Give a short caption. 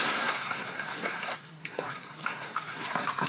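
Water being stirred by hand, swishing with many irregular knocks and scrapes, as beer enhancer is mixed into hot water to dissolve the clumps. A steady low hum runs underneath.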